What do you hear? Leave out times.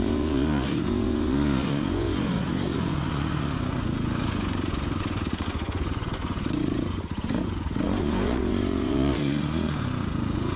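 Dirt bike engine revving hard, its pitch rising and falling over and over as it is ridden.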